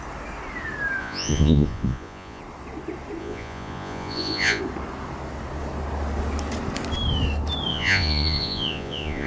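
Australian magpies calling: a string of short, clear whistled notes that slide downward in pitch, with a few brief higher steady whistles, coming more thickly in the second half. A brief low thump about one and a half seconds in.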